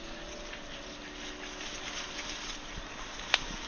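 Insects trilling steadily in the background, a high, unbroken tone, with a faint low hum beneath and one sharp click about three and a half seconds in.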